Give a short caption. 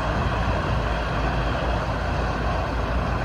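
Distant fire apparatus running steadily at a house fire, a continuous low rumble under a wide hiss as the ladder truck pumps water through its aerial nozzle.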